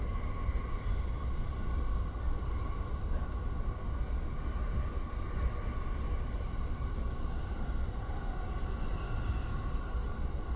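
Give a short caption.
Inside a JR East E231-series commuter train running at speed: a steady low rumble of wheels on rail with a steady whine on top.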